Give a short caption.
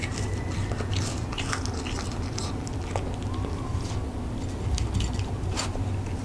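A cat crunching dry kibble and freeze-dried chicken, close up.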